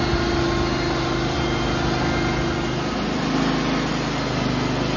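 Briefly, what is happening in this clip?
Wood-Mizer LT35 band sawmill running steadily, its engine driving the band blade through a southern yellow pine cant to cut boards.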